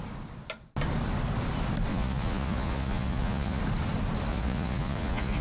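Steady, high-pitched chorus of insects. The sound fades almost to nothing and then cuts back in about a second in.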